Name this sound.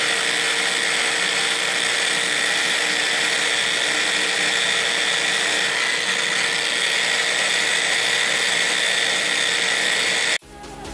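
orbital sander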